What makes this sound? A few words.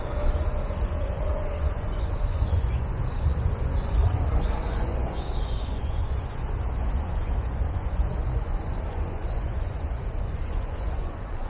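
insects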